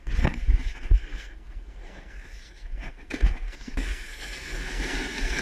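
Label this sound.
snowboard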